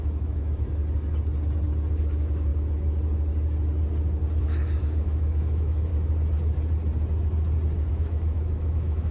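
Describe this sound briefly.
Cab interior of a Volvo VNL truck on the road, its Volvo D13 inline-six diesel running steadily under way with a deep drone and road noise.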